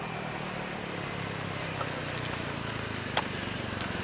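Steady low hum of a motorcycle engine running some way off, with a few faint short ticks over it.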